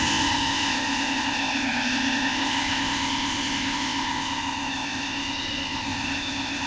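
Small quadcopter drone's motors and propellers whining steadily, with the pitch dipping slightly about one and a half seconds in and then rising again.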